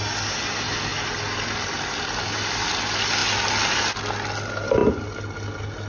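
Dosa batter sizzling on a hot nonstick pan as it is poured and spread in a circle with a ladle. The sizzle swells, then drops about three and a half seconds in. About four and a half seconds in there is one sharp clunk as a glass lid is set on the pan.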